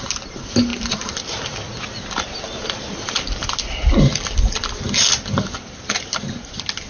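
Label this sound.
handling noise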